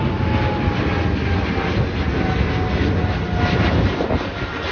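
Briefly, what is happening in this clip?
British Airways Boeing 777 jet engines at full climb power just after takeoff, passing overhead and climbing away: a loud, steady roar with a thin whining tone that slowly falls in pitch.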